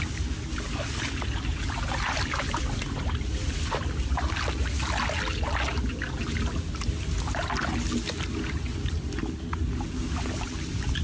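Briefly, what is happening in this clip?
Shallow water sloshing and trickling, with many small irregular splashes.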